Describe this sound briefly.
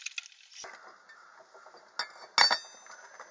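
Short metallic clinks and taps from a lug wrench working the lug nuts of a car wheel during a tyre change.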